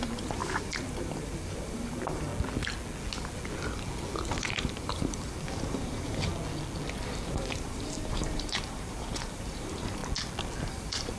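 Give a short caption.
Eating by hand from a banana leaf: fingers mixing and gathering rice against the leaf, with chewing and scattered small sharp clicks.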